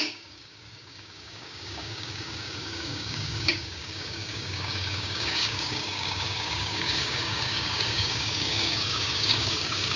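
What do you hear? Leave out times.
Marinated chicken pieces sizzling in hot oil in a kadai on a low flame, with scattered scrapes and taps of a spatula turning them.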